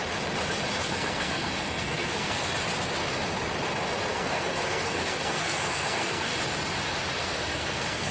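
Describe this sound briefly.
Covered hopper cars of a freight train rolling past: the steady rumble of steel wheels on rail with a clickety-clack over the rail joints.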